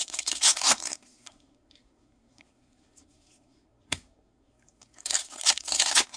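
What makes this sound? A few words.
card pack wrapper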